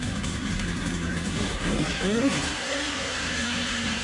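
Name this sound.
go-kart engine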